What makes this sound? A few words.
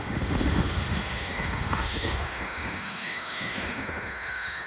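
fishing reel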